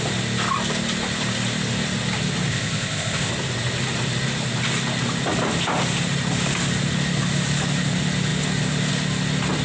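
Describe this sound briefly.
Goats feeding on cut grass in their pen, with scattered knocks and rustles, some of them several in quick succession, under a steady low mechanical hum.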